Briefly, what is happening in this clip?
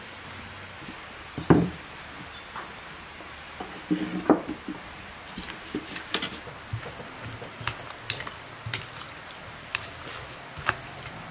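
Kitchen food-prep sounds: a knife knocking and scraping on a wooden chopping board.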